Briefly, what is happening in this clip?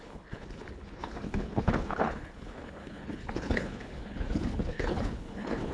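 Mountain bike rolling fast down a dirt trail: tyre noise over dirt and rock.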